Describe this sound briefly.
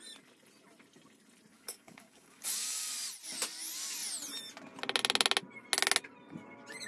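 Small power drill boring into a wooden knife handle, run in several short spells. Each spell rises in pitch as the drill spins up and falls as it winds down.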